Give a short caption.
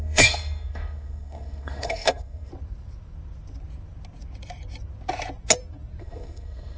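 Skout Epoch PCP air rifle firing a slug.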